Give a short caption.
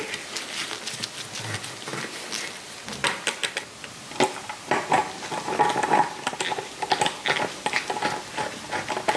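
Small hand ratchet with a hex bit clicking in quick irregular runs as the screen's mounting bolts are turned, with a few light metal taps.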